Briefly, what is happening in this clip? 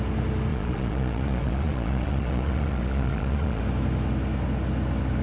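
Vactor 2110 combination sewer truck's machinery running steadily: a heavy diesel drone with a steady whine on top.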